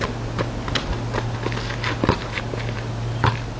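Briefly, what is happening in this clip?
A basketball bouncing on an asphalt driveway.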